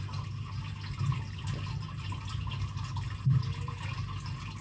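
Aquarium filter and water feature running: steady trickling, splashing water over a low hum, with one dull thump about three seconds in.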